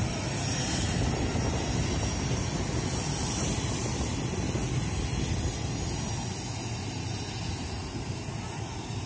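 Jet engine noise from a BAE Hawk jet: a steady, loud rush that slowly fades over the last few seconds.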